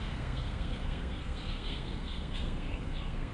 Zhongshan S. Rd., Zhongzheng Dist., Taipei City - Roadside
Roadside, Traffic sounds coming and going, Birds, (Sound and Taiwan -Taiwan SoundMap project/SoundMap20121129-11), Binaural recordings, Sony PCM D50 + Soundman OKM II